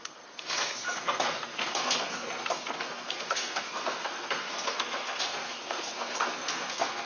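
Sectional garage door going up under a garage door opener, rattling continuously with a stream of small clicks and knocks as it rises. It starts about a second in.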